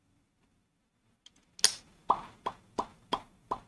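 After a second and a half of near silence, one sharp click, then a run of about six short pops at roughly three a second.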